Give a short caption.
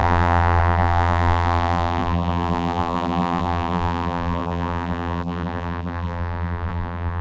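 A passing vehicle.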